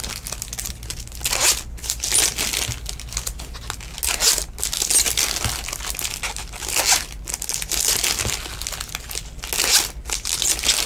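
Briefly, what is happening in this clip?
Foil trading-card pack wrappers crinkling and tearing as packs are ripped open, with the cards rustling as they are handled. Irregular rustles go on throughout.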